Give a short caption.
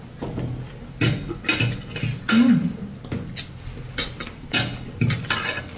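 Spoons and forks clinking and tapping against plates during a meal, in scattered light clicks.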